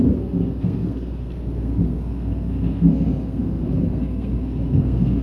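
Thunderstorm: steady rain with low rolling rumbles of thunder, loudest just after the start and again about three seconds in.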